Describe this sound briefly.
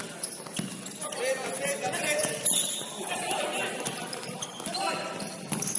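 Futsal in play on a wooden court in a large sports hall: players shouting to each other, with sharp strikes of the ball on foot and floor.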